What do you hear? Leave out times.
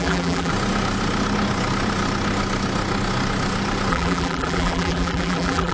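Miniature DIY two-wheel tractor running steadily as it ploughs, a constant engine-like drone with a low hum that does not change pitch or loudness.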